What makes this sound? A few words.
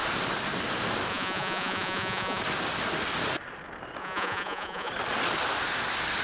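wind noise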